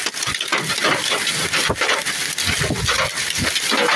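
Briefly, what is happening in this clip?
Hailstorm: wind-driven hail and rain pouring down, a continuous hiss dense with many small hits of hailstones.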